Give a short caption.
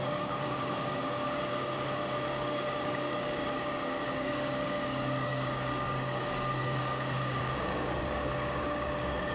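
Double-spindle CNC wood lathe milling two spinning wooden balusters: the router spindles give a steady high whine over the dense noise of the cutters cutting the wood.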